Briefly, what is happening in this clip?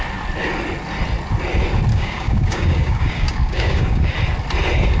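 Wind buffeting the microphone of a handlebar-mounted action camera on a slowly climbing road bike, in low, uneven gusts.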